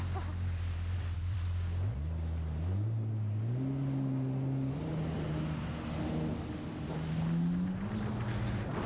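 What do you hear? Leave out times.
Jet ski engine speeding up.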